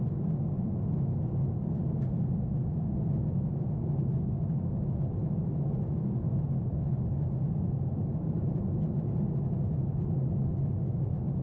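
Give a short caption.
Steady low roar inside the cabin of a Boeing 747-8 airliner in its climb: engine and airflow noise, unchanging throughout, with a couple of faint ticks.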